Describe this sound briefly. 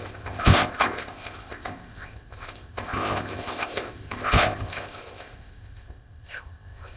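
Cold start of a Huffy mini racer mower's 5 HP Briggs & Stratton engine by its recoil pull cord.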